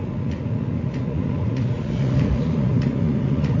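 A 2500 W pure sine wave inverter humming steadily under a load of about 1900 W from an electric kettle, with a few faint ticks.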